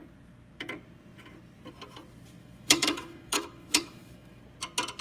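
Steel open-end wrenches clinking against each other and the brass check-valve fittings as they are shifted and worked on the nuts during tightening: sharp metallic clicks at irregular intervals, the loudest about three seconds in and a quick run of them near the end.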